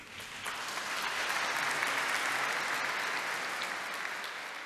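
Congregation applauding: many hands clapping together, swelling over the first second or so and then slowly dying away toward the end.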